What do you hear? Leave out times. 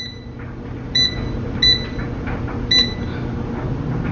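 Emeril Lagasse air fryer's touch control panel beeping as its buttons are pressed to set the temperature and time: about six or seven short beeps at irregular intervals, over the steady low hum of the fryer's fan.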